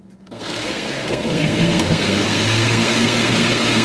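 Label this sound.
blender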